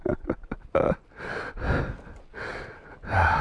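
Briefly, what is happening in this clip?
A rider breathing hard and gasping after exertion, with several heavy breaths.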